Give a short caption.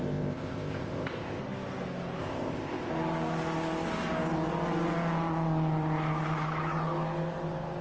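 Touring race cars' engines passing on the circuit, several engine notes overlapping and rising and falling in pitch as the cars go by and change gear.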